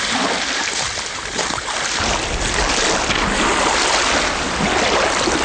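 Wind-driven waves washing against a reservoir shore, with wind buffeting the microphone; the rush grows louder about two and a half seconds in.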